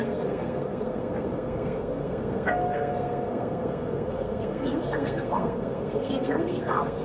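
Inside the passenger cabin of a CRH6A electric multiple unit pulling out of a station: steady running hum with passengers talking. About two and a half seconds in, a click is followed by a brief steady tone.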